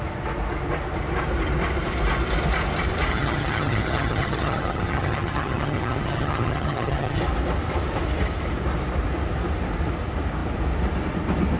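Steam train hauled by an LMS Stanier 5MT 2-6-0 locomotive running across a brick viaduct: a steady rumble of the train on the rails, with a brighter spell of hiss and rhythmic wheel clicks about one and a half to four and a half seconds in.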